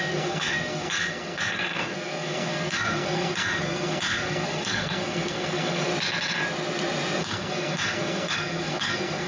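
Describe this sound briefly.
Hand hammer striking red-hot round steel stock on an anvil while forging a tong bit.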